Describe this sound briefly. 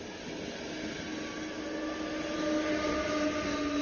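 Czech Railways push-pull passenger train sounding two horn blasts as it comes in.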